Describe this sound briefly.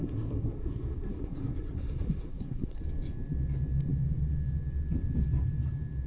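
Interior of a Class 377 Electrostar electric multiple unit on the move.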